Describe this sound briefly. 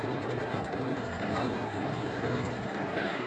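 Horizontal milling machine cutting sprocket teeth into a metal blank with an arbor-mounted milling cutter under flooding coolant: a loud, steady mechanical noise of the cut and the running machine.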